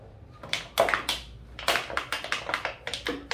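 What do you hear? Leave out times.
A dog chewing and crunching an empty plastic drink bottle.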